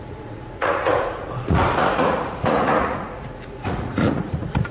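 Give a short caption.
Plastic knocks, scraping and rattling as a VW Golf IV tail light is tugged and worked loose from the car's rear panel.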